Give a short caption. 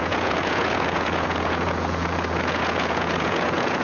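Cessna 150's four-cylinder Continental O-200 engine and propeller droning steadily at takeoff power through the takeoff roll and lift-off, heard from inside the cockpit.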